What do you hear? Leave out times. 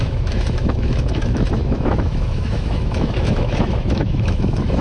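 Wind buffeting the action camera's microphone as a cyclocross bike rides fast over rough grass, a steady heavy rumble, with frequent knocks and rattles from the bike jolting over the bumpy ground.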